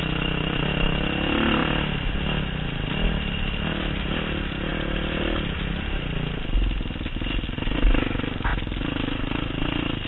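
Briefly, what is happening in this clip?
Dirt bike engine running while being ridden along a rough trail, revving up and down with the throttle, with a few sharp knocks from the bumps.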